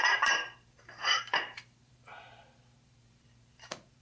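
Porcelain floor tiles clinking and clacking against each other and the hard floor as they are picked up and set down: a few sharp hard clicks, the loudest right at the start, more about one and a half seconds in, and one short click near the end.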